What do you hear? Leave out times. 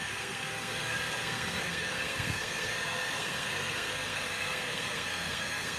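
Electric rotary polisher running steadily with a high motor whine, its foam pad buffing wax on car paint.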